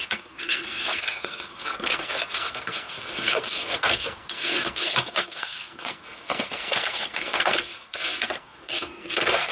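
A bone folder rubbed firmly along the scored folds of a cardstock card blank in repeated scraping strokes, with the stiff card rustling as it is folded and handled.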